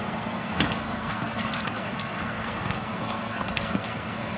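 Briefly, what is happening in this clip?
Shiba Inu playing with a soccer ball on a hardwood floor: scattered clicks of claws on the wood and light metallic jingling.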